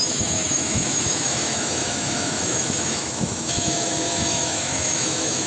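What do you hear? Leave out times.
Bench grinder's wire wheel spinning, with a rusty steel axe head held against it to strip the rust.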